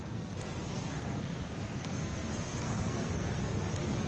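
Steady rushing noise of wind on the microphone mixed with the wash of ocean surf.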